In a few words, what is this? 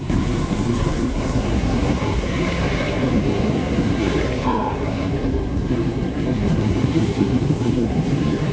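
freight train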